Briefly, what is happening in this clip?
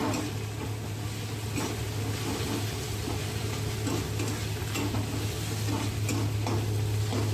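Onions and tomatoes sizzling in hot oil in an iron kadai.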